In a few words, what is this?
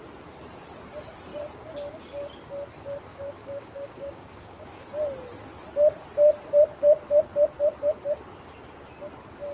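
dove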